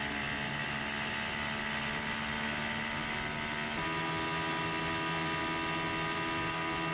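Outboard motor running steadily, pushing a boat on a test drive; its engine note changes abruptly a little over halfway through.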